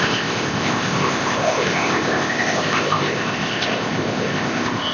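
Busy roadside street ambience: steady traffic noise with background voices.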